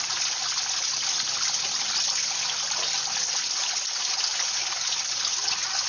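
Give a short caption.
Running water trickling and splashing steadily, an even hiss that does not let up.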